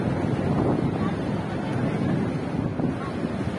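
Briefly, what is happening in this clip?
Strong storm wind gusting and buffeting the phone's microphone in a steady, loud rush.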